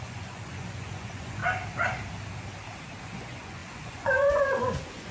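A pet animal calling: two short high calls about one and a half seconds in, then a longer, slightly wavering call near the end.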